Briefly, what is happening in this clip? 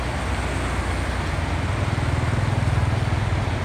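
Steady watery hiss over a flooded street.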